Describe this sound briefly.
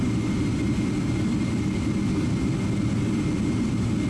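Boeing 777-300ER's GE90-115B jet engines heard from inside the cabin: a steady low rumble while the airliner taxis onto the runway.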